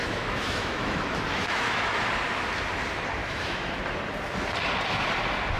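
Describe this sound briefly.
Ice hockey practice on a rink: skate blades scraping on the ice and pucks and sticks knocking.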